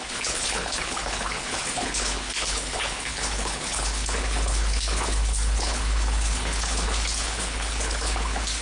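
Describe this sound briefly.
Gentle rain falling on a small backyard: a steady hiss of rain with many separate drops tapping.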